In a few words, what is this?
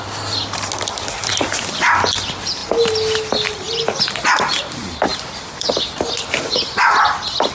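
dog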